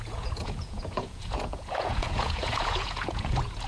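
Scattered knocks and water sounds around a fishing kayak as a hooked bass is fought up to the boat, over a low wind rumble on the microphone.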